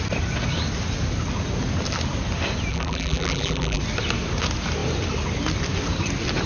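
Jute leaves being picked by hand: scattered light snaps and rustles over a steady low rumble, with faint clucking of fowl in the background.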